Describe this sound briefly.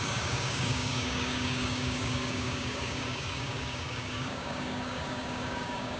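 Battery-powered Tennant T600 walk-behind floor scrubber running as it scrubs a running track: a steady motor hum with a held low tone, its mix changing abruptly a few times.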